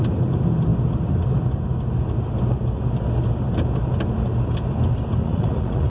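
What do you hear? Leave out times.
Steady road and engine noise inside the cabin of a moving car.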